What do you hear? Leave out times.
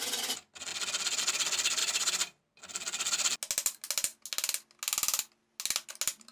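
Hand saw cutting back and forth through a maple handle blank held in a vise, in runs of quick rasping strokes broken by short pauses, making a row of relief cuts.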